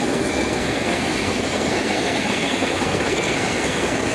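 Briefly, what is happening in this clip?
Freight train's tank cars and covered hoppers rolling past, their steel wheels making a steady rumble on the rails.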